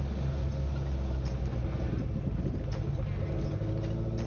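Suzuki Samurai's engine running steadily as the open-top 4x4 drives along a dirt off-road track, with a few sharp knocks from the vehicle about every second and a half.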